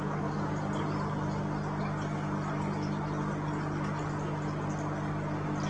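A steady low hum made of several constant tones, with a constant hiss over it and scattered faint ticks.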